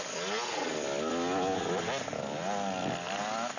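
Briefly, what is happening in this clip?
Motocross dirt bike engines revving as they ride, their pitch rising and falling again and again through the gears, with several engines overlapping at times.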